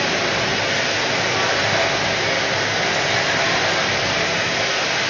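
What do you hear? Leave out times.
Soundtrack of a sand-art show.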